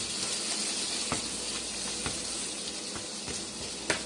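Ground meat sizzling as it browns in a nonstick frying pan, with a steady hiss. A slotted plastic spatula taps and scrapes the pan a handful of times as it breaks up the meat, and the sharpest taps come near the end.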